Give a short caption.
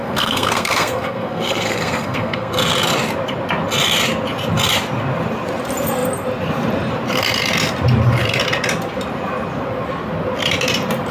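Slate pencils being scraped with a small metal blade: irregular short rasping strokes as the blade shaves the soft slate, with an occasional sharp click.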